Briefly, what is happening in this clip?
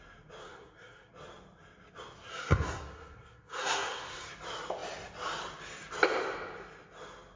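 Hard breathing and forceful exhales from a man doing kettlebell long-cycle reps with two 24 kg kettlebells.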